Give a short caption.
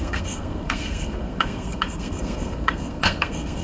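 Chalk writing on a blackboard: irregular short taps and scrapes as the letters are formed, over a faint room hiss.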